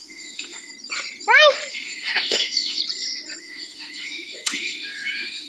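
Birds chirping and calling outdoors: one loud, short harsh call about one and a half seconds in, then many small high chirps over thin steady high tones.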